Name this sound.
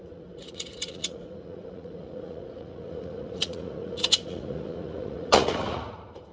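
gunshot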